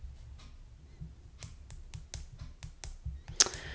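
About half a dozen light, irregular clicks and taps, the sharpest one a little before the end, over a low steady hum.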